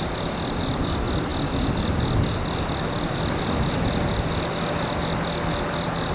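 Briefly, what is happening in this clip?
Night insects chirping in a steady, fast-pulsing high trill that swells regularly, over a faint steady low hum.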